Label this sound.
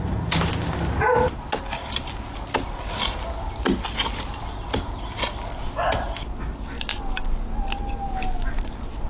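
chicken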